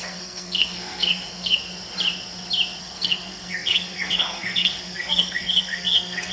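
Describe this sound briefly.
Northern mockingbird singing at night, repeating each phrase several times before switching.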